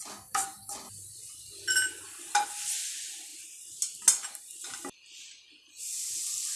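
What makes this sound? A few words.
spatula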